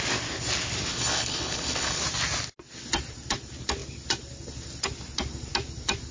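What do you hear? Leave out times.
Rustling of a woven plastic sack as hands dig into the seed grain inside.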